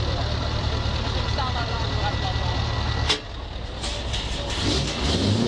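Diesel truck engine idling with a deep, steady rumble from its side-exit exhaust. A little over halfway through, the sound breaks off with a sharp click and the rumble drops away. Engine sound builds again near the end.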